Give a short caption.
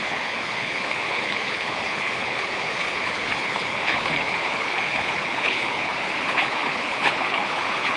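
Small hillside woodland stream running and cascading down a slope: a steady rushing hiss of water.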